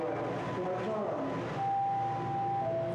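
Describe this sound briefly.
Inside a subway car: the train's steady running hum as it comes into a station.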